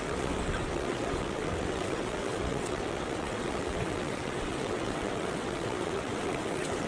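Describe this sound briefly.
Highland river flowing over rocks in shallows, a steady rush of water.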